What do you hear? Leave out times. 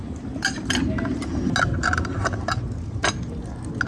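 Red metal twist-off lids clinking against glass jars as they are set on and screwed down.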